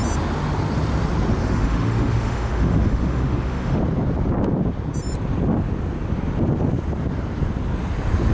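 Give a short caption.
Wind noise rumbling on a moving bicycle camera's microphone, mixed with road traffic.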